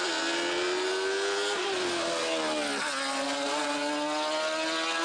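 Sport prototype race car accelerating hard up a hill climb course, its engine pitch climbing and then dropping sharply at upshifts about half a second, one and a half and two and a half seconds in. It then holds a steady high note as it pulls away.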